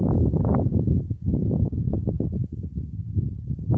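Wind buffeting the camera microphone, an uneven low rumble that rises and falls, strongest in the first second and easing off in the middle.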